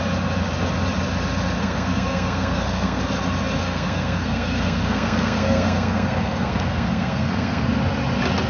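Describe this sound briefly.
Hyundai 220 tracked excavator's diesel engine running steadily under load while the machine digs and swings.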